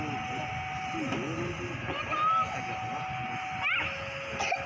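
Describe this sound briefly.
Outdoor ambience beside a railway line.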